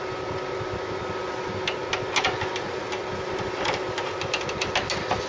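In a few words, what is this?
screwdriver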